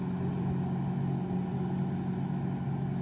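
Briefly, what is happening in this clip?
Diesel engines of heavily loaded lorries labouring in low gear around a steep hairpin bend.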